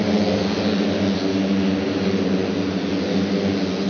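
A pack of racing automatic scooters with tuned 131cc engines running past together in a steady, even engine drone.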